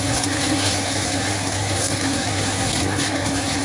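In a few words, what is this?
water stream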